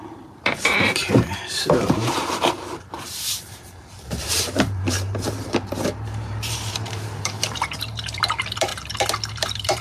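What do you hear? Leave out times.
A paintbrush swished and tapped in a small jar of liquid, a rapid run of light ticks against the jar with some sloshing, typical of rinsing the brush or stirring paint.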